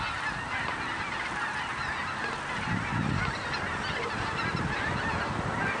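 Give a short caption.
A large skein of geese flying overhead, many birds honking at once in a dense, steady chorus.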